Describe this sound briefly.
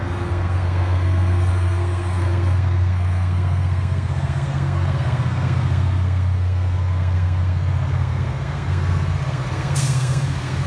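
Diesel-hauled Caltrain commuter train pulling out.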